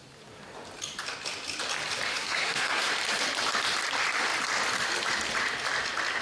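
Concert-hall audience applauding, the clapping starting about half a second in and swelling to a steady level.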